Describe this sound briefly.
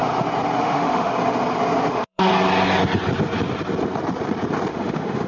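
Eight-wheeled Stryker armored vehicles and a Humvee towing a trailer driving past on a highway.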